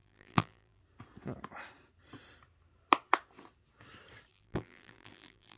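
A plastic 4K Blu-ray case is handled and snapped shut: a sharp click about half a second in, then light rustling of paper and cardboard. Two quick snaps come near the middle as the case closes, and another click follows about four and a half seconds in.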